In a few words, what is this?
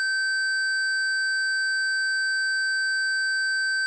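sine tone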